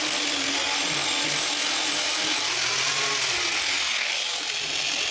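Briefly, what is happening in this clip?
Corded power sander with a round sanding disc running against a wooden board: a steady abrasive whir whose motor pitch wavers as the disc is pressed on and moved.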